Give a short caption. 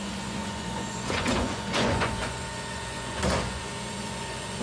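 Idling New Way rear-loader garbage truck with its hydraulic cart lifters tipping plastic carts into the hopper: a steady engine hum under repeated bangs and clatter of carts and falling trash.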